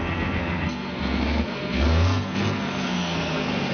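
Heavy diesel race-truck engine revving briefly about a second in, then settling, with a thin high whine falling slowly in pitch afterwards.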